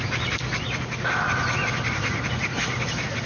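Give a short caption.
A dog panting steadily, in quick, even breaths.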